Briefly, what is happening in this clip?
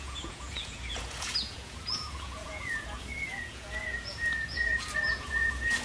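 Small birds chirping and calling throughout. In the latter half one bird gives a long run of quick repeated notes. A few sharp knocks stand out.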